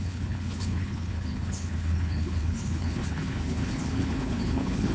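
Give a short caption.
A steady low rumble of distant road traffic.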